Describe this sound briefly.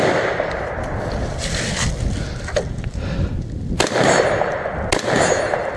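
AR-15 rifle in .223/5.56 firing.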